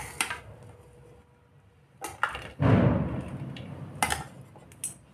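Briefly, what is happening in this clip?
Metal spatula knocking and scraping against a steel pan as flattened rice with peas is scooped out onto a plate.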